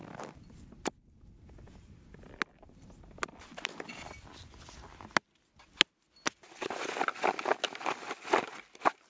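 A hatchet chopping frozen meat on a wooden stump: a few sharp blows about halfway through, then a quick run of crunching chops. Before that, a low steady noise with a few isolated clicks.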